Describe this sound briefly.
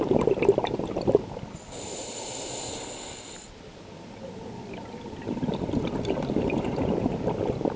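Scuba diver breathing through a regulator underwater: long bubbling exhalations alternate with short, high hissing inhalations, about two full breaths.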